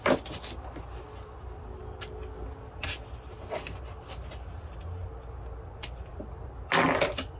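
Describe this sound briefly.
Hands handling vinyl pieces on a worktable cutting mat: faint room tone broken by a few brief taps and knocks.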